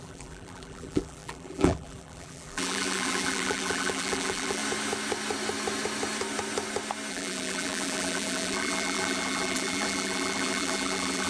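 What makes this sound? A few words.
stand mixer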